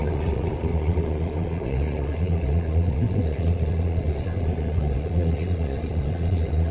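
Steady low rumble of a diesel car's engine and tyres, heard from inside the cabin while driving.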